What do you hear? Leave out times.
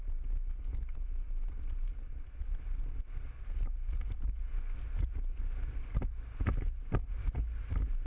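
Mountain bike riding down a dirt singletrack: a steady low rumble of wind buffeting the microphone, with scattered sharp clicks and knocks as the bike rattles over the rough trail.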